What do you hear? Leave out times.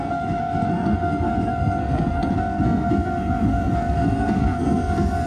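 Japanese level-crossing alarm ringing in an even, repeating two-tone ding while the barriers are down.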